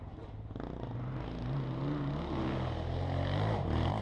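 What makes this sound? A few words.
engine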